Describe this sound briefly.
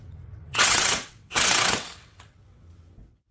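A hand ratchet wrench worked in short strokes on a nut or bolt.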